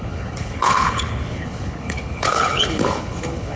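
Pickleball paddles striking a hollow plastic ball in a rally: three sharp, ringing hits about a second and a half apart, then a softer knock just after the third.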